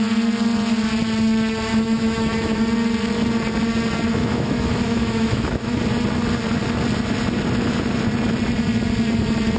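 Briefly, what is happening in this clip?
DJI Flame Wheel F450 quadcopter's brushless motors and propellers buzzing in flight: a steady hum that shifts slightly in pitch, with wind noise on the microphone.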